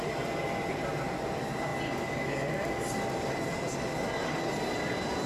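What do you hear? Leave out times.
Steady mechanical running of label-printing machinery under the chatter of a crowd.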